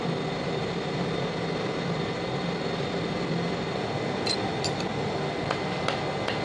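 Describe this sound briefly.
Light hammer taps on a metal workpiece clamped in a milling-machine vise, over a steady hum of shop machinery.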